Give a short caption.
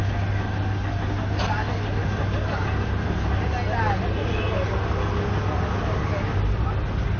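Motorised sugarcane juice crusher running with a steady low hum as cane is fed through its rollers.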